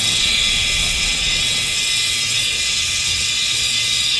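Electric hair clippers buzzing steadily as they cut hair at the temple.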